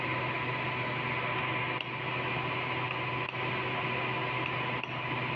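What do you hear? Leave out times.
A steady machine hum with a high, even tone runs throughout and is the loudest sound.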